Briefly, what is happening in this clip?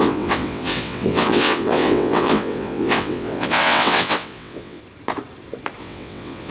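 Fireworks going off: irregular sharp pops and bangs.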